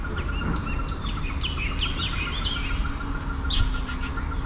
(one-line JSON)
{"title": "草楠濕地, Puli Township, Nantou County - in the wetlands", "date": "2016-03-27 09:06:00", "description": "in the wetlands, Bird sounds", "latitude": "23.95", "longitude": "120.91", "altitude": "584", "timezone": "Asia/Taipei"}